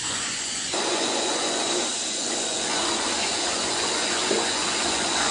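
Handheld shower head spraying water onto a dog's wet coat in a bathtub: a steady hiss of running water that gets a little louder about a second in.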